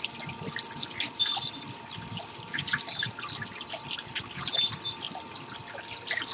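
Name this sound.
turtle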